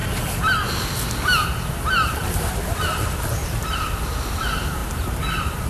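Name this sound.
river otter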